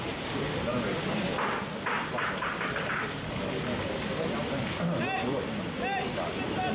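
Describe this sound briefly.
Steady hiss of rain falling, with people shouting and calling out at intervals.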